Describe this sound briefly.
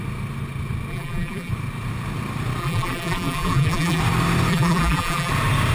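Kawasaki ER-6n's parallel-twin engine pulling up through the revs, easing off and pulling up again, heard from on board the moving bike. Wind rushes past, louder as speed builds.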